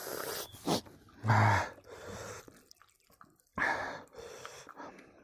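A man eating by hand, with loud breaths and wet mouth clicks between mouthfuls. The sounds come in uneven bursts, the loudest about one and a half seconds in.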